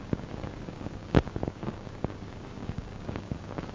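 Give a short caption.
Surface noise of a worn, scratched film print's soundtrack.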